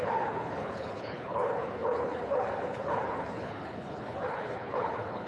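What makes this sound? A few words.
dog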